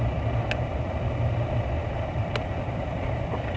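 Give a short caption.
A steady low background hum, with a few light clicks from the opened iPhone X's parts being handled.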